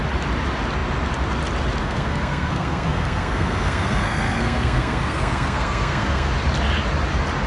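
Steady city street traffic noise, an even rumble heaviest in the low end.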